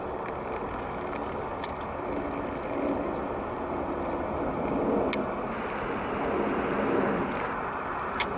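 Steady rumble of road traffic, swelling a little toward the end, with two sharp clicks about three seconds apart in the second half.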